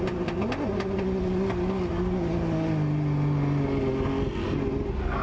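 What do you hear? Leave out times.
Drift car engine heard from inside the cabin, its revs swinging up and down repeatedly through a drift run, with tyre squeal.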